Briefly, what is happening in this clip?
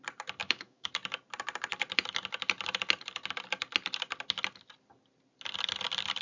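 Typing on a Matrix Falcon mechanical keyboard in an aluminium case, with stock Cherry MX2A Brown tactile switches and KeyKobo Miami Dawn keycaps.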